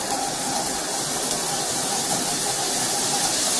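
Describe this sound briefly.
Spice paste frying in oil in a nonstick kadai, a steady sizzling hiss that grows slightly louder, while a wooden spatula stirs it.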